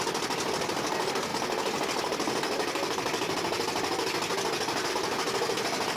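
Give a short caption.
Mine-train roller coaster car clattering loudly along its track, a fast, steady rattle that doesn't let up.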